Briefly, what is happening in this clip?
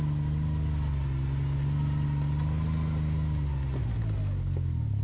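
Can-Am Maverick X3 side-by-side's turbocharged three-cylinder engine revving up and down as it pushes through deep water.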